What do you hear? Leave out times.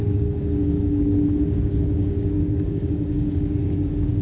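Airliner cabin noise while rolling on the runway after landing: a loud, steady low rumble from the jet engines and the wheels, with two steady engine tones.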